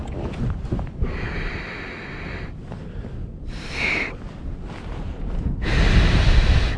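A person breathing heavily close to the microphone: three loud breaths about two seconds apart, the middle one short.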